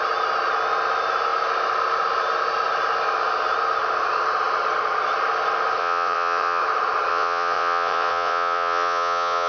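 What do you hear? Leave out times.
A 1/14-scale RC hydraulic excavator, a Hitachi ZX135US replica, running steadily as it digs and swings its bucket. It makes a constant mid-pitched hum.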